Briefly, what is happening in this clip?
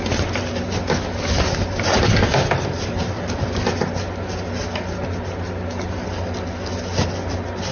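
Clear plastic greenhouse cover rustling and crinkling as its ties are knotted around the frame poles, with small clicks of handling.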